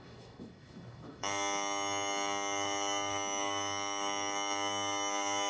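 Studio cue buzzer sounding one long, steady, harsh buzz for about four and a half seconds. It starts suddenly a second in and stops abruptly.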